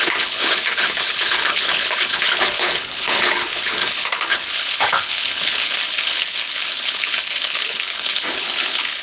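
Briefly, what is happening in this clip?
Fried rice sizzling in a nonstick wok while a wooden spatula stirs and tosses it: a steady hiss of frying broken by many quick scrapes and knocks of the spatula against the pan.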